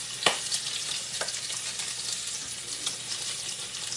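Chicken legs frying in hot grease as more pieces go into the pot: a steady sizzle with crackling spatters, and a sharp knock about half a second in.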